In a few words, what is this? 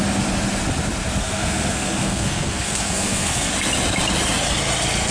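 road roller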